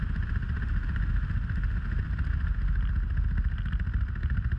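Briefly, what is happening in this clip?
Wind rushing over the camera's microphone during a skydive: a loud, steady rumble of air.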